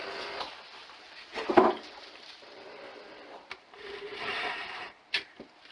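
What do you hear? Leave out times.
Close rustling and scraping on an enclosure's Nest camera as it is knocked and shifted.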